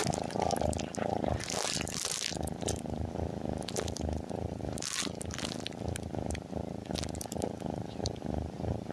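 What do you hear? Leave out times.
Tabby kitten purring steadily, close to the microphone, in a fast even rumble.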